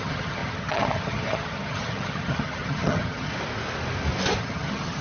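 Light clicks and knocks from hands handling a small USB humidifier and its cable on a desk, with one sharper knock about two and a half seconds in, over a steady hiss.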